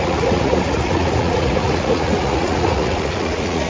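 Steady rushing of a nearby mountain stream.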